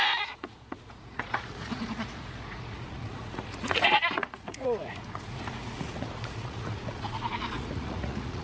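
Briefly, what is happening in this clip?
Goats bleating.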